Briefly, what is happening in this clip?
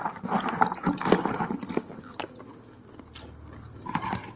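Masala popcorn being chewed: irregular crisp crunches of mouthfuls.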